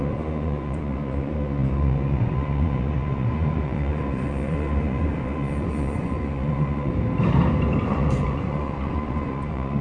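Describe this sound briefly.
Sacramento RT light rail train running at speed, heard from inside the car.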